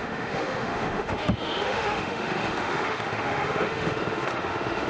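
Motorcycle engine idling steadily under street traffic noise, with a single low knock about one and a half seconds in.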